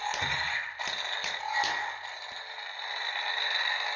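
Converted Hasbro Force FX Kylo Ren lightsaber sounding its unstable-blade hum through its built-in speaker, with a steady crackling, and several sharp pops in the first two seconds as the saber is moved.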